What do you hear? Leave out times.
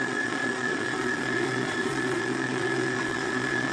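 Stand mixer motor whirring as its wire whisk beats egg whites and sugar into stiff-peak meringue.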